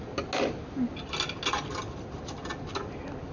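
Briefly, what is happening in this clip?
Steel dissecting instruments clinking and clacking against a metal dissecting tray.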